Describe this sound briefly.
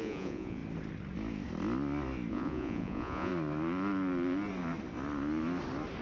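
Motocross bike engine revving hard, its pitch climbing and falling over and over as the rider opens and closes the throttle and shifts through the gears.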